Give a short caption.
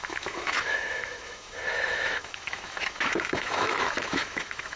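Handling noise from a hand-held camera being picked up and moved about: scattered knocks, clicks and rubbing over a steady hiss.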